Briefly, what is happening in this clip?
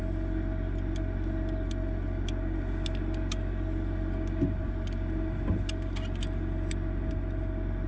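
Bucket truck engine running steadily, with scattered metal clicks and clanks as a come-along and line rigging hardware are released and handled.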